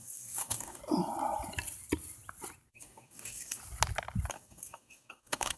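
Handling noise of a metal detectorist's gear: scattered clicks, knocks and clothing rustle as a shovel and a handheld pinpointer are picked up. A short falling squeak-like cry comes about half a second in, and heavier low thumps begin near the end.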